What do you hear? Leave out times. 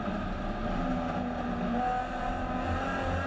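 Alfa Romeo 156 GTA's 3.2-litre V6 racing at full throttle, heard from inside the stripped cabin. The engine note climbs through the revs and drops back repeatedly with gear changes and braking for corners.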